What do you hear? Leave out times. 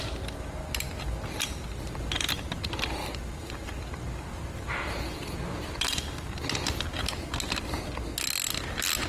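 A socket ratchet and wrench tightening nuts and bolts on steel bracket plates: irregular ratchet clicks and metal clinks.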